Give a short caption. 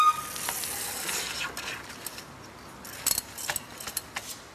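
Bicycle being ridden up to a metal street barrier and hopped onto it, over outdoor street noise.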